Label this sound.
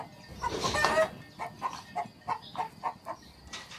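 chicken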